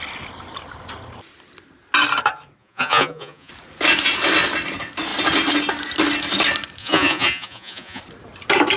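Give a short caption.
Metal clanks and knocks as a brass samovar and a large metal cooking pot are handled with tongs.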